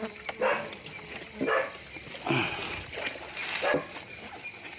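Night insect chorus, a fast, evenly pulsing high trill of crickets, with a louder animal call about once a second, four times.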